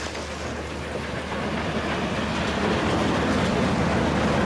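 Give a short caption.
Alluvial gold washing plant at work: a steady rush of water and slurry over the equipment mixed with the low hum of running machinery.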